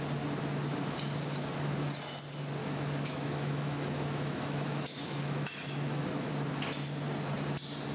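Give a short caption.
Glassblowing bench work: sharp metallic clinks and knocks of steel jacks and the blowpipe.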